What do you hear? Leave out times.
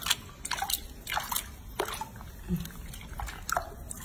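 Bathwater in a sink sloshing and dripping as hands rub and scoop water over a baby monkey.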